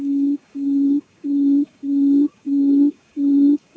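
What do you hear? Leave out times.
Quail call used as a trap lure.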